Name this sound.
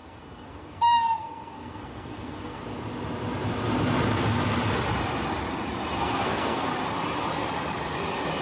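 freight train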